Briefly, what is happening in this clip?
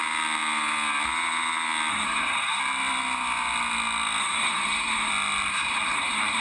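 Ducati Panigale V4's 1,103 cc V4 engine being ridden hard.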